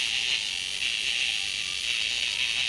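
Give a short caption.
Cicada held in a child's fingers, buzzing in one steady, high-pitched drone. It is the call a grasped cicada gives when held or pressed.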